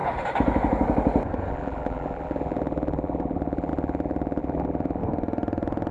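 Honda Tornado 250's single-cylinder four-stroke engine running with an even pulsing beat as the motorcycle is ridden, heard through a helmet-mounted camera with wind noise on its microphone. The beat is strongest about a second in, then settles to a steady run.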